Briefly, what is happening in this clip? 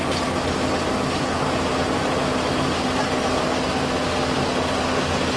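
Machinery of a sand-making plant running steadily: a continuous mechanical rumble with a steady hum.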